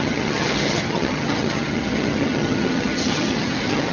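GHD Hartmann AUTOMAT PP 30 pillow-pack flow-wrapping machine running steadily, with a high hiss at the start and again from about two and a half seconds in.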